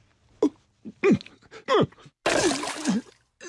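A man's pained groans and gasps: four short cries, each falling in pitch, then a loud, harsh, wheezing gasp about two seconds in. He is in the throes of a heart attack.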